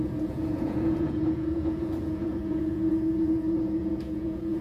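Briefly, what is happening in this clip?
Single-disc rotary floor machine polishing a marble floor, its motor and spinning pad running with a steady hum.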